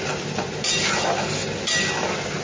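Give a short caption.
Steel spatula stirring and scraping thick spice paste frying in oil in a pan, over a steady sizzle: the masala being fried down (kasha) for a curry.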